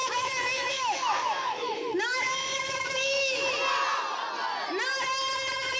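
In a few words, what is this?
shouting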